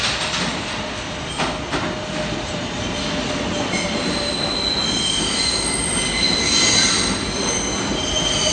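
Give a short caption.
New York City subway train pulling into the station, with a continuous rumble of wheels on rail and repeated high-pitched wheel squeal as it rounds the curve into the platform.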